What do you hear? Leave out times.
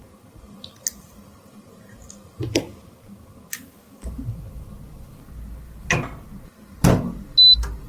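A metal spatula scraping and squishing soft, waxy lipstick out of its tube and into a small glass beaker, in soft stretches of scraping with small clicks.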